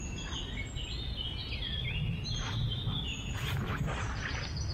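Wild birds singing, a string of short whistled phrases and chirps over low outdoor background noise, with a brief knock about four seconds in.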